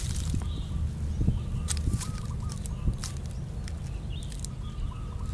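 Dry leaves crackling in a few sharp snaps as a toy cow is pushed about on them, over a steady low rumble, with faint short bird calls repeating in the background.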